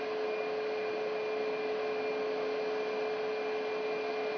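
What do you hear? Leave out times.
Boeing 737 MAX's CFM LEAP-1B turbofan engines idling, a steady jet noise with a high whine.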